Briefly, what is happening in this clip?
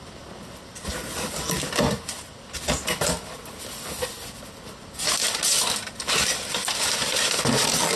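A cardboard shipping box being unpacked by hand: flaps and contents knocked and shifted, with plastic packaging crinkling.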